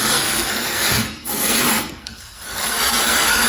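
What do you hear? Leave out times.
Amcraft blue V-groove tool pushed along a layout square, its blades scraping a groove through fiberglass duct board in three long, even, hissy passes with short pauses between. A couple of knocks come before the first pass.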